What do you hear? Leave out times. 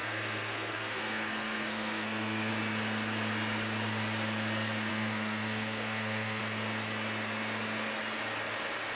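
STIHL backpack mist blower's two-stroke engine running with a steady rush of blown air.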